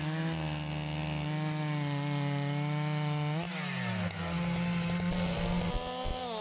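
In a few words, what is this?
chainsaw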